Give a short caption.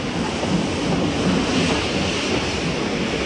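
Large steam locomotive under way, hissing steam loudly from its cylinders.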